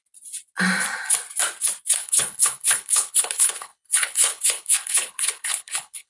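Tarot cards being shuffled by hand: quick, crisp card snaps, about six a second, in three runs broken by short pauses.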